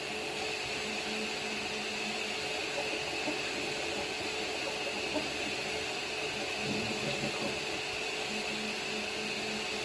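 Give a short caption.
Anycubic Kobra Max 3D printer running mid-print: the steady hiss and hum of its cooling fans, with the stepper motors whirring in short spells as the print head moves.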